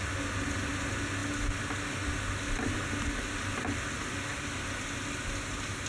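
Steady hiss of rain falling on the street, with three sharp taps of drops about one and a half, two and a half and three and a half seconds in.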